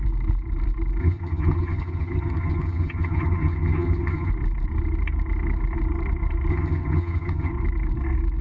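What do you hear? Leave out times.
Steady wind rumble on a GoPro's microphone as a mountain bike is ridden.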